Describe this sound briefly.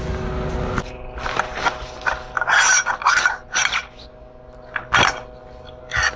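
Tent fabric and a tent pole being handled: rustling and scraping in short, irregular bursts, with a few sharp clicks as the pole is worked.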